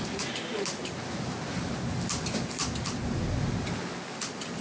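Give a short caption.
Grooming shears snipping a Scottish terrier's brow hair: several crisp single cuts, spaced unevenly, in small groups of two or three.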